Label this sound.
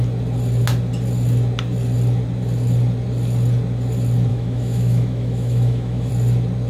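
machine hum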